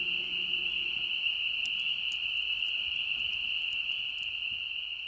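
Steady, high-pitched night chorus, a continuous trill without a break, with a few faint pops from a wood campfire. It fades out near the end.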